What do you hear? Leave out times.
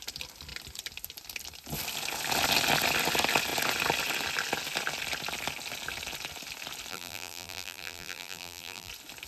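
Oil sizzling and crackling in a wok.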